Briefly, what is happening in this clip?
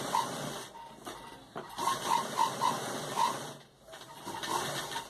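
Sewing machine stitching through a fabric patch in four short runs with brief pauses between them, each run a steady mechanical clatter with rapid clicks.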